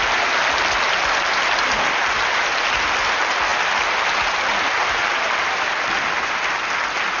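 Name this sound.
applause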